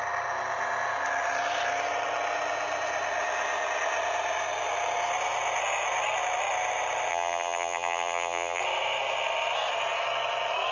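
Cross RC HC6 6x6 radio-controlled scale truck running steadily under load as it climbs a sand mound, a continuous mechanical sound with a slightly wavering pitch.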